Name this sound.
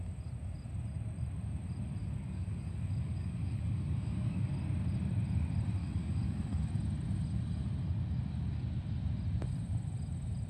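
insects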